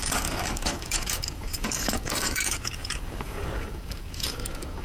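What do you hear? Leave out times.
Irregular clicks, knocks and clinks of a hand-carried camera being handled while walking over rough ground, over a steady low rumble.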